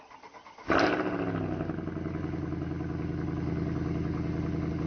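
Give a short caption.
A car engine being started: faint rhythmic cranking.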